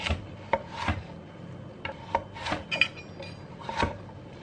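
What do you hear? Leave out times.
Kitchen knife cutting carrots on a chopping board: a dozen or so uneven chops and knocks.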